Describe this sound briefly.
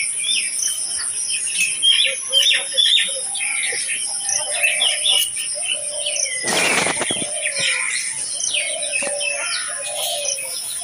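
Birds chirping in the background, many short high chirps with lower calls now and then.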